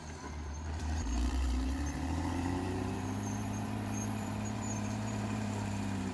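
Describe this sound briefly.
Caterpillar D6R XL bulldozer's diesel engine working, its pitch rising and falling repeatedly as load and throttle change.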